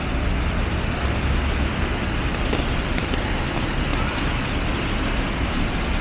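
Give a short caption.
Steady city street traffic noise: vehicles passing on a rain-wet avenue.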